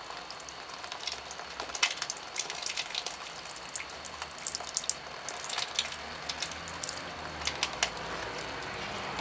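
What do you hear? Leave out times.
Liquid dripping into a plaster-bandage goblet.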